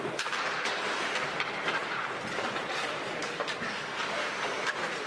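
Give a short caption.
Ice hockey play on the rink: a steady scraping hiss of skates on ice, broken by scattered sharp clacks of sticks and puck.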